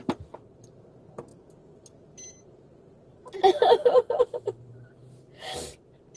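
A woman in the back seat of a police car takes a sharp, noisy breath, makes a short wavering vocal sound a few seconds later, then takes another sharp breath. Near the end a steady hiss comes in.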